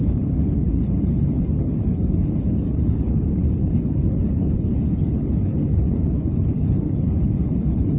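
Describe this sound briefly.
Airbus A321 cabin noise at a window seat in climb: a steady, low rumble of the engines and airflow that stays even throughout.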